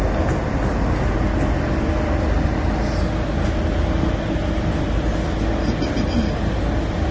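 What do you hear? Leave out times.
Inside a moving city bus.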